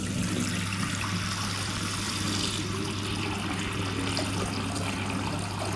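Tap water running steadily into a bathroom sink, the stream splashing on the drain, with a faint low hum underneath.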